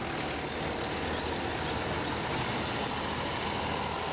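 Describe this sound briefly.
Tractor engines running as a line of tractors drives past one after another, the engine sound steady throughout.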